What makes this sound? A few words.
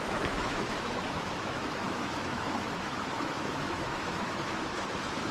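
stream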